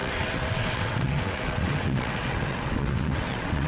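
Outdoor rumble of distant road traffic, with wind buffeting the microphone in irregular low gusts.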